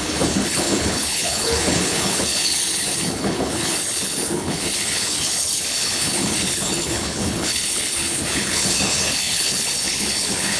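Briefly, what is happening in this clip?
Train rolling past with its steel wheels squealing on the rail: a steady high-pitched squeal over the rumble and clatter of the cars.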